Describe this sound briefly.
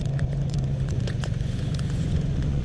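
Rewaco trike's engine running steadily on the move, with wind and road noise and a crackle of raindrops hitting the handlebar-mounted camera.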